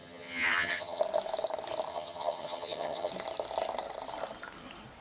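Hot water being poured into a porcelain teapot: a steady splashing fill that starts about half a second in and stops shortly before the end.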